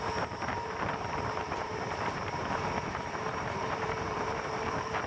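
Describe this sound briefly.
ČD Class 742 diesel-electric locomotive running along the line, its engine working steadily over wheel-on-rail noise and wind rushing past the open cab side. Steady whining tones sit above the noise.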